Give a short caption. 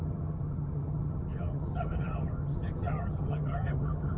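Steady engine and tyre drone heard inside a car's cabin while cruising at highway speed.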